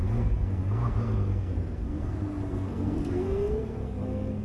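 Sports car engines running as the cars pull away, with the engine note climbing steadily under acceleration in the second half.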